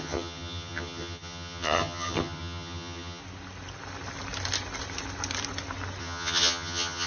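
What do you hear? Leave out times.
Tinola, a chicken and green papaya broth, simmering and bubbling in a pot on the stove, over a steady low hum.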